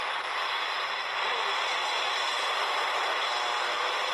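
Redsun RP300 shortwave receiver giving a steady rush of static as it is tuned between stations on the 49-meter band. The owner puts the band's noisiness down to city FM stations breaking through the receiver.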